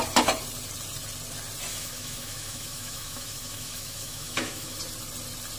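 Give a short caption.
Raw chicken pieces and a utensil handled in a large metal cooking pot.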